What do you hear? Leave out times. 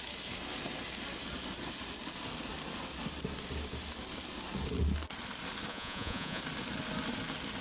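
Jerk-marinated porgies sizzling on a charcoal grill over open flames: a steady, loud hiss.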